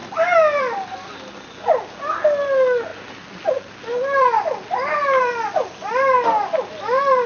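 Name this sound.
animal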